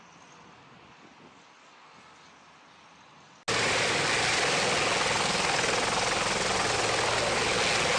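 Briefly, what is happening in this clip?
Sikorsky S-76 air ambulance helicopter's turbines and rotor, very loud and steady, as it lifts off.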